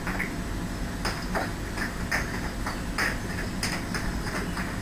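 Juggling balls slapping into the hands as they are caught and thrown, a quick, fairly even run of soft clicks, about two to three a second.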